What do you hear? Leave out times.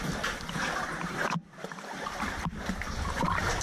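Sea water splashing and sloshing right at a waterline camera.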